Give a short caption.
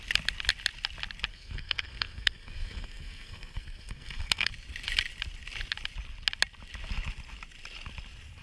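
Skis running and scraping over firm groomed snow, with many short crunching clicks from the edges, over a steady low wind rumble on the microphone.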